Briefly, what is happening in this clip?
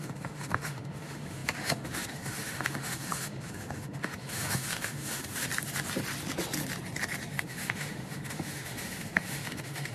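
Paper crinkling and crackling as hands collapse a creased origami magic ball folded from letter paper. It is a steady run of many small crackles as the creases fold in.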